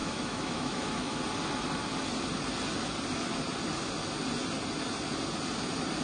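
Brazing torch burning with a steady hiss while a cordless drill turns a .308 brass case in the flame, heating the case neck for annealing.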